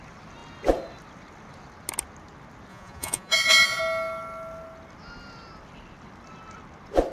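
A metal bell-like ring, struck once about three seconds in and fading over a second or so, with sharp knocks before and after it. Short high-pitched calls come and go in the background.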